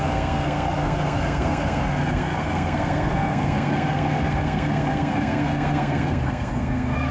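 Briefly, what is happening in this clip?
Shantui crawler bulldozer's diesel engine running under load as it pushes mud, its pitch shifting a few times.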